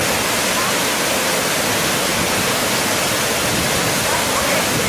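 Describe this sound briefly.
A tall waterfall's falling water, a steady, even rush that does not change.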